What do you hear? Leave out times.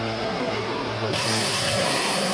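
SEPTA Silverliner electric commuter trains at a station.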